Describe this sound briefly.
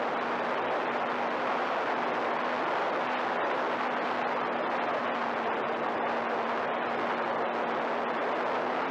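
Flyzone Switch RC airplane heard from its onboard camera in flight: the electric motor and propeller whine at a steady pitch under loud wind rush.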